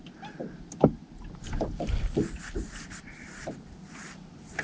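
Scattered light knocks and rustles of rod and tackle being handled in a small fishing boat while the angler fights a big fish on light line.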